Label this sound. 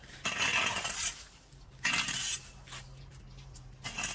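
leaf rake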